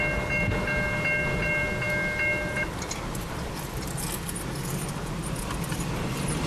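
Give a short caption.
Container wagons of a long freight train rolling past, a steady rumble with wheel noise.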